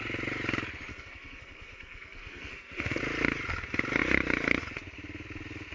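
Motorcycle engine running, revving up in two bursts: briefly at the start and again from about two and a half to four and a half seconds in, dropping back to a lower run in between.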